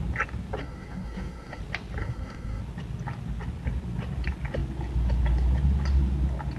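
Close-miked chewing of a mouthful of Dutch apple pie with crumbly streusel topping: faint scattered wet clicks and small crunches, over a low rumble that swells for a moment near the end.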